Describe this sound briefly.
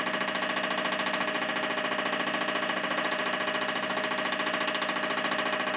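Power hammer planishing 18-gauge sheet metal between a flat upper die and a bottom die with a flat spot, smoothing out the shrinks: a fast, even run of blows with a steady metallic ring.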